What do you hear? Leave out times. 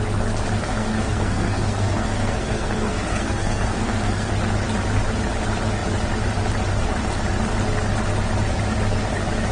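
Fish-head curry bubbling at a steady simmer in a kadai.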